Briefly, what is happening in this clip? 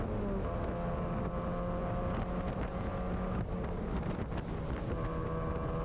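Mazda MX-5 race car's four-cylinder engine heard from the cockpit, pulling up through the revs in a long acceleration.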